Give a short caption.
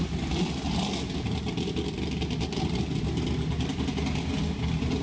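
Hamner Racing Engines V8 in a Monte Carlo stock race car running steadily and loud, its pitch shifting slightly now and then.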